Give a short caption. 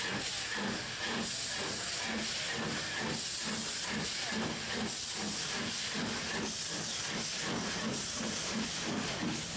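Steam locomotive hissing loudly.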